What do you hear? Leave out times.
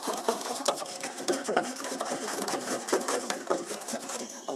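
Flat hand scrapers working thickening date palm jaggery in a large metal tray, a quick, uneven run of scrapes and knocks against the metal. It is the sound of the boiled-down palm sap being beaten as it cools so that it sets into jaggery.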